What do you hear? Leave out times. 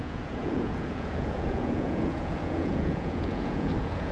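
Wind noise on the microphone of a rider's camera while cycling along a road, over a steady low rumble.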